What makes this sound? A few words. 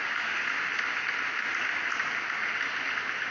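hiss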